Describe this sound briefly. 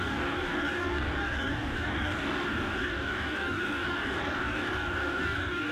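Honda Gold Wing motorcycle cruising at steady road speed: a loud, unbroken mix of engine, tyre and rushing-air noise picked up by a camera mounted low on the bike's fairing.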